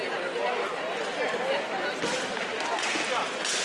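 Voices talking throughout, with three sharp knocks of blows landing on steel armour and a wooden shield, the first a little after two seconds in, then at about three seconds and just before the end.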